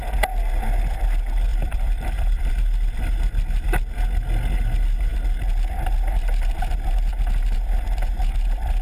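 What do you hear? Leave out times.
Mountain bike riding over a bumpy dirt trail: a steady low rumble of wind buffeting the action camera's microphone and tyres on the ground.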